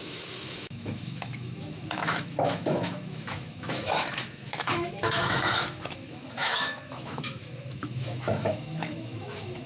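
A metal fork scraping and clinking against a steel frying pan as fried potato slices are lifted out onto a plate, in irregular sharp clinks and scrapes. A frying sizzle cuts off suddenly about half a second in.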